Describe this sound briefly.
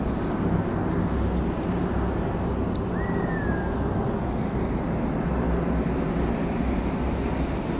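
Steady low rumbling air noise of a spray paint booth's ventilation fans, with a few light clicks.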